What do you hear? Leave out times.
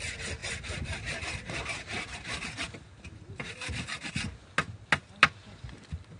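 Fast, steady rubbing and scraping of a canvas and leather strap being worked by hand.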